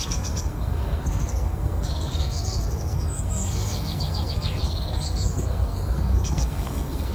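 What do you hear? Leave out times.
Forest songbirds singing: rapid high trills through the first two thirds.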